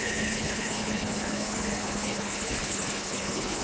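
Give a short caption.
Eurocopter EC155B helicopter's twin turboshaft engines and rotors winding down after engine cut: several whining tones slowly falling in pitch while the whole sound gradually gets quieter.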